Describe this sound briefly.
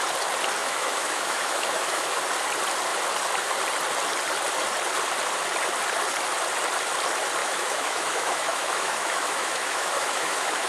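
Small rocky mountain stream rushing over rock slabs.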